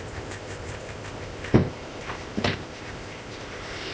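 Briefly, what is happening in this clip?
Guinea pig chewing leafy greens: faint, quick crunching clicks, a few of them louder, over a steady low hum.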